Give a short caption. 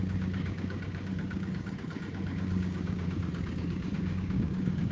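Single-cylinder diesel engine of a two-wheel walking tractor running steadily while pulling a trailer.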